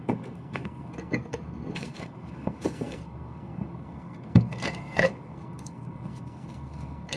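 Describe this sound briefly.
Scattered light clicks and clinks of paintbrushes and small craft tools being rummaged through and picked up.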